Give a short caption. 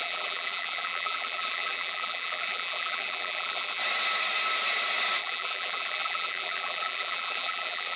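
A homemade 12 V to 220 V inverter running under load: a steady whir with a constant high whine that neither rises nor falls.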